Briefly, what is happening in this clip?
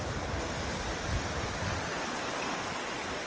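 Surf breaking and washing up over a sandy shore, a steady loud rush of water, with wind buffeting the microphone.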